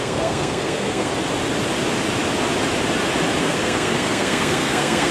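Waterfall and river rapids rushing steadily, an even unbroken roar of white water.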